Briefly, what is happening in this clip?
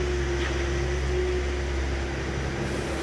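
Diesel delivery truck engine running steadily at low speed.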